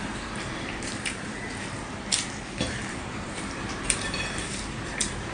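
Rice and curry being mixed and eaten by hand from plates: soft squishing and chewing, broken by four sharp clicks.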